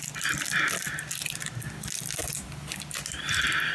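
A small wrapping bag crinkling and rustling in the hands as a stone is worked out of it, with many light crackles and clicks and two longer rustles, one about half a second in and one near the end.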